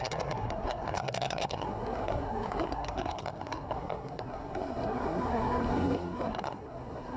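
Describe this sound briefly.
Wind rush and road noise on a camera mounted on a moving road bike, with frequent short knocks and rattles from the road surface.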